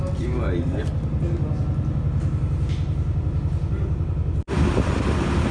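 Fishing boat engine running steadily, a low fast chugging, cut off abruptly near the end and followed by busier quayside noise with voices.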